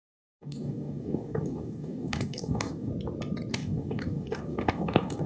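Footsteps crunching through fresh snow, irregular crisp crunches over a low wind rumble on the microphone, starting about half a second in after silence.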